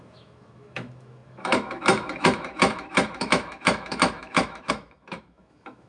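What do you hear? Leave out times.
Slide hammer of a spotter dent puller, its tip welded to a dented steel rocker panel, knocked back in two quick series of sharp metallic knocks to pull the dent out.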